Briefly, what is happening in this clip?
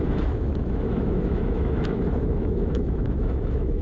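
Steady wind buffeting on a handlebar-mounted GoPro's microphone as a road bike rides at speed, with scattered sharp clicks and knocks from the road through the bike.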